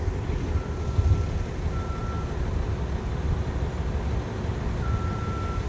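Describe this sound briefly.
Reversing alarm of a construction vehicle.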